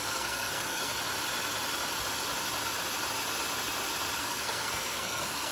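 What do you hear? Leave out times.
Band sawmill running with a steady, unbroken mechanical noise.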